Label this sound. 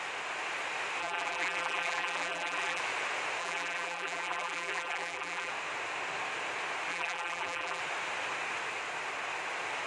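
noise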